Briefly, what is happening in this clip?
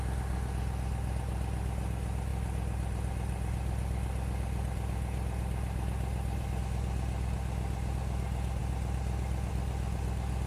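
Strizh-7 passenger launch's engine running steadily under way: a loud, even low drone with a faint steady whine, over water washing along the hull.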